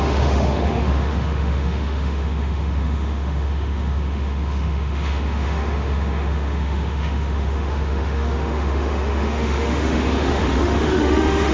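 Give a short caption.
Heavy diesel trucks, loaded dump trucks and a tanker, running in slow traffic with a steady low engine rumble.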